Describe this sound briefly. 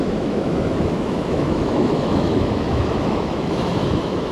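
Ocean surf breaking and washing over a rocky reef in a steady rush, with wind rumbling on the microphone.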